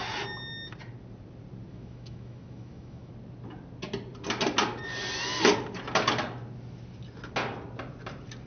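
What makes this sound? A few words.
drill driver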